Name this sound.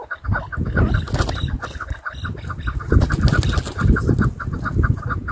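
partridge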